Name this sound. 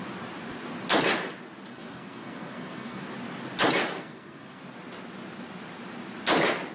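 submachine gun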